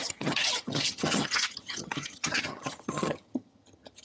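A freshly inflated latex 260 twisting balloon squeaking and rubbing against the hands as it is handled, in irregular short strokes with a few brief squeaks. It goes quieter about three and a half seconds in.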